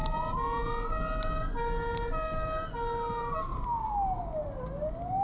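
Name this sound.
ambulance siren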